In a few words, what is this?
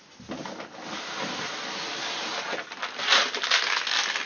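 paper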